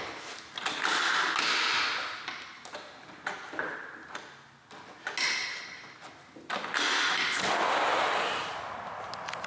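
A back door being unlatched and opened: a run of clicks, knocks and rattles from the latch and frame, then a longer rush of noise about six and a half seconds in as the door opens.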